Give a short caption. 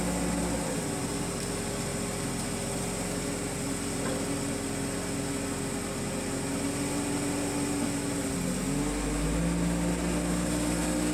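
Diesel engine of a grapple-equipped heavy machine running at working revs. Its pitch rises and drops a few times as the boom and grapple hydraulics are worked.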